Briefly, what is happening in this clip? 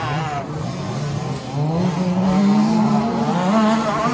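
Remote-control 2WD buggies racing on a dirt track, their electric motors whining and repeatedly rising and falling in pitch as they accelerate and brake, several overlapping at once.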